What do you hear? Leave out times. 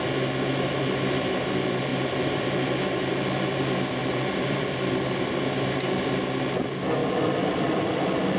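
Gas furnace's draft inducer motor running with a steady mechanical hum and several fixed tones, during a start-up attempt.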